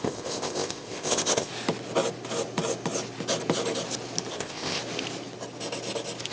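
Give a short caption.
Pencil scratching on drawing paper in quick, irregular sketching strokes, with a longer, denser run of strokes late on.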